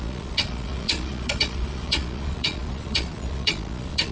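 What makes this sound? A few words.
clock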